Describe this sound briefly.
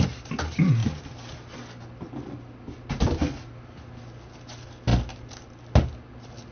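Cardboard trading-card hobby boxes being handled and set down: scattered knocks and short rustles.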